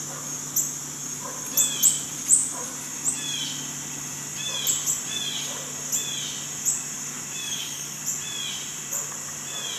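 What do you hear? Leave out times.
Woodland ambience: a steady high insect drone, with a bird calling over it in short falling chirps many times, often two in quick succession.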